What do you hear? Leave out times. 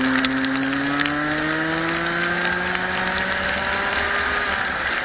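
Racing kart engine under throttle, its pitch climbing steadily as the kart accelerates.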